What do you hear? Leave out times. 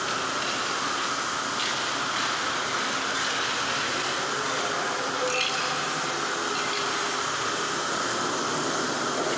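A machine running steadily, a constant loud motor drone with a few faint clicks.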